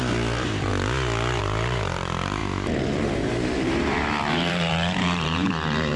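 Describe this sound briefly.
Dirt bike engines revving hard and falling back under load, the pitch rising and dropping again and again, with abrupt switches from one bike to another.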